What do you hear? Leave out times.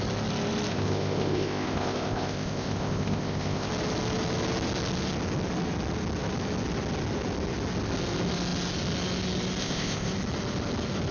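Race car's GM 5.3-litre LS V8 (LM7) running hard on track.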